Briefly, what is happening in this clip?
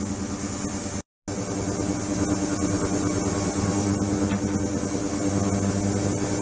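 Ultrasonic cleaning tank running: a steady buzzing hiss from the ultrasonically agitated water.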